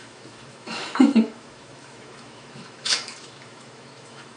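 Mouth sounds of a person biting and chewing a baked chicken wing: a short muffled sound about a second in and a sharper wet smack about three seconds in.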